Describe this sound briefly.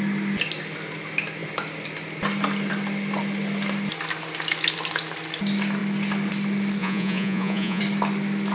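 Kitchen plating sounds: occasional clinks and knocks of dishes, glass bowls and utensils over a steady low hum that drops out and returns several times.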